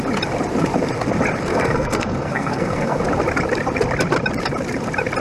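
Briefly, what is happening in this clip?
Steady background noise of a ramen shop's kitchen, with a few sharp clicks of chopsticks and a spoon against a ceramic ramen bowl while someone eats.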